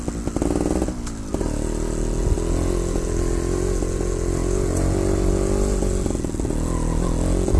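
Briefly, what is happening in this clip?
Trials motorcycle engine being ridden along a trail: repeated short blips of throttle, the revs sweeping up and falling back.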